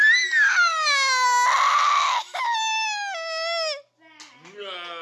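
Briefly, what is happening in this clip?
A young child's high-pitched wordless vocalizing.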